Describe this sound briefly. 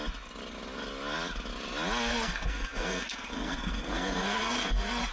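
Dirt bike engine heard from the rider's helmet, revving up and falling back again and again as it is ridden over rough ground.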